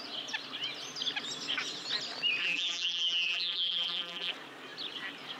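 Small songbirds singing: scattered high chirps and a short warbling phrase about halfway through, over faint outdoor background noise.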